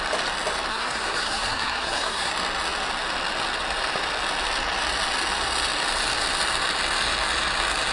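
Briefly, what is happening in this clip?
Jeweller's gas torch running with a steady hiss while its flame heats a copper ring band to flow hard solder into the seam.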